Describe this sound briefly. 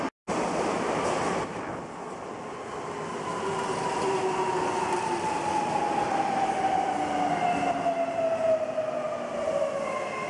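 Subway trains in an underground station.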